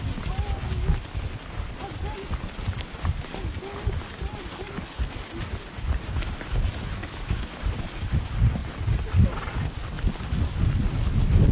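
Horse hoofbeats on grass, a run of dull repeated thuds from a horse being ridden across a field.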